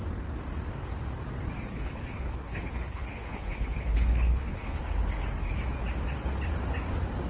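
Outdoor ambience: a low steady rumble that swells briefly about halfway through, with faint high chirps over it.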